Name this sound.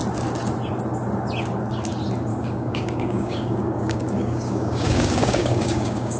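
bird wings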